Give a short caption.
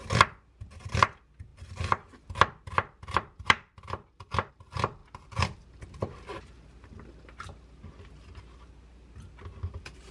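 Chef's knife slicing onion, napa cabbage and cucumber thinly on a wooden cutting board.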